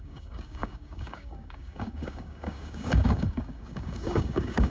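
Cardboard shoeboxes and tissue paper being handled: rustling and light scraping, with scattered clicks and two sharp knocks, one about three seconds in and one near the end.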